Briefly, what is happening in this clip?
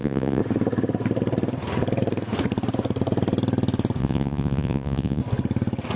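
Motorcycle engine running at low speed, a steady fast-pulsing exhaust note.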